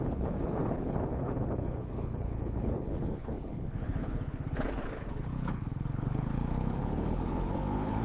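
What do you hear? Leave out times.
Bajaj Pulsar NS400Z's single-cylinder engine pulling as the bike gathers speed.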